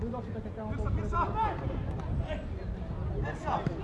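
Men's voices calling out across an outdoor football pitch during play, two brief shouts, about a second in and near the end, over a steady low rumble.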